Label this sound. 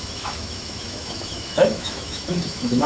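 insects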